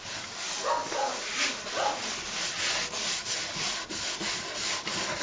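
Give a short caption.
A cloth rubbing olive oil into a solid oak countertop.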